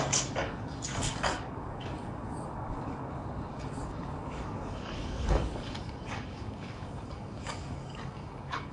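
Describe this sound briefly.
Footsteps on a gritty, debris-strewn floor.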